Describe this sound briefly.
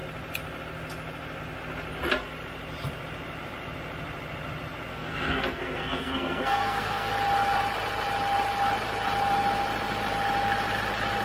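Mahindra 4540 diesel tractor engine running steadily.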